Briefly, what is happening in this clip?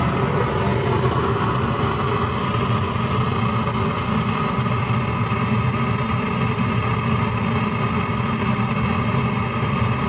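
Satake EVOLUTION multi-spectral infrared optical sorter running while sorting pecan pieces.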